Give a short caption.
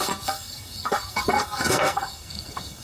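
Insects chirping in a steady, evenly pulsed high trill, with a few sharp knocks and clatters of cooking pots and utensils over a wood fire.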